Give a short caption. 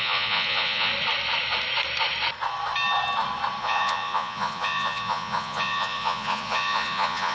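Steam-locomotive sound from an HO-scale model steam locomotive running slowly.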